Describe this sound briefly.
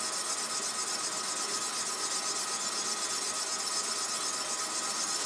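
Small benchtop metal lathe running steadily with a gear whine, turning an aftermarket Stihl MS 660 chainsaw cylinder held in its chuck.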